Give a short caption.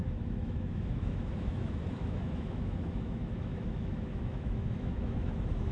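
Wind buffeting the microphone over waves washing against breakwater rocks.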